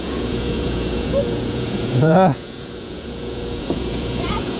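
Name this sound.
background rumble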